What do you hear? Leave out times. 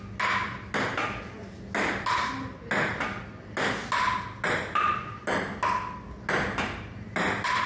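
Table tennis ball being hit back and forth in rallies.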